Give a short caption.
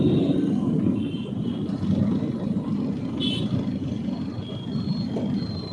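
Steady low rumble of a car moving through city traffic, heard from inside the car, with faint higher tones from the surrounding traffic now and then.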